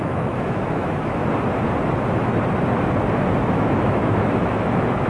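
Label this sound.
helicopter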